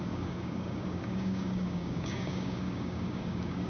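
A ReVel portable ventilator running: a steady low hum that swells for about a second as a breath is delivered, followed by a short hiss.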